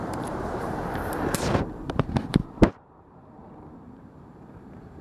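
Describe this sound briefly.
Slow Union Pacific freight train rolling past below with a steady rumble, mixed with road traffic noise.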